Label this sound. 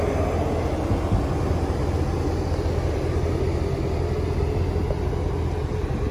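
car engine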